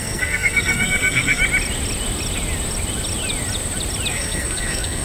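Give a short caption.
Natural insect and bird chorus: a steady high-pitched insect drone and an evenly repeating faint chirp, with quick falling chirp notes scattered throughout. A rapid pulsing trill.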